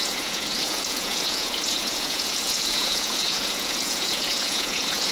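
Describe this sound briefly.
Tap water running steadily and splashing onto a concrete floor as hands rub and rinse something under the stream.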